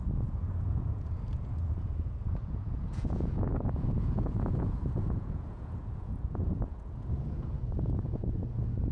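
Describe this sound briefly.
Wind buffeting the microphone of a camera moving along a street: a loud, uneven low rumble that comes and goes in gusts.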